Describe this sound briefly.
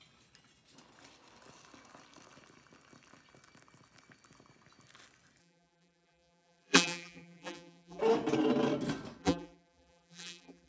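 Metal kitchenware being handled on an Aga range cooker around a stainless stovetop kettle. A faint steady hiss comes first.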